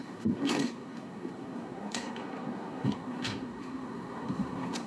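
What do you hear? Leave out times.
A cat pawing and scrabbling at a cloth on a wooden floor: faint, irregular clicks of claws snagging the fabric and tapping the floorboards.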